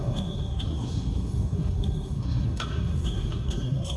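Whiteboard marker squeaking against the board as lines are drawn: a series of short, high squeaks, one for each stroke.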